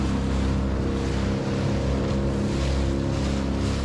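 Yamaha 25 hp outboard motor running steadily at cruising speed, driving an inflatable boat, with water rushing and splashing along the hull.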